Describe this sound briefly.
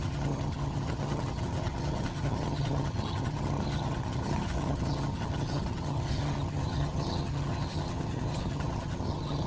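Orange-and-white kitten purring: a steady, low, fast-pulsing rumble.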